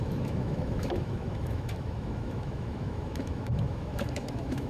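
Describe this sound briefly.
Steady low rumble of distant road traffic, with scattered sharp ticks of house sparrows' beaks pecking seed on the feeder tray.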